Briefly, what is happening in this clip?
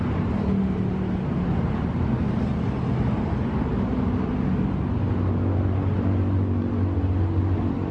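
Diesel engine of a parked Mercedes-Benz coach idling steadily, with road traffic passing.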